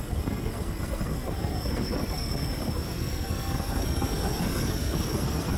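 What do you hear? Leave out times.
High Speed Train coach running on the track, heard from its open door window: a steady rumble of wheels on rail mixed with wind rushing over the microphone. A faint high whine rises slowly in pitch through most of it.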